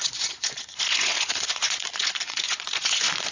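A foil hockey card pack wrapper being crinkled and opened by hand: a dense, crackly rustle that grows loud about half a second in.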